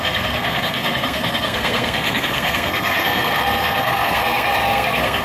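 HO-scale model steam locomotive running past with a train of coal hoppers, making a steady rapid beat that grows louder as it nears. A steady tone sets in about two and a half seconds in.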